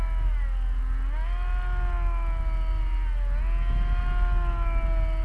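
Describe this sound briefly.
Multiplex EasyStar RC plane's electric motor and pusher propeller whining overhead.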